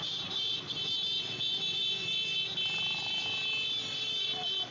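Many motorcycles and scooters riding past in a convoy, their engines running together, with a steady high-pitched note on top.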